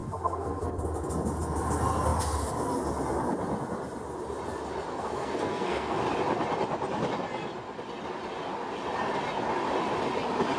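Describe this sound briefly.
A WDP4D diesel locomotive passes close at speed.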